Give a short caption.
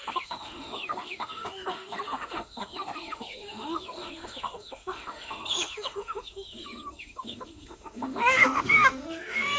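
A flock of domestic chickens clucking and peeping while they feed.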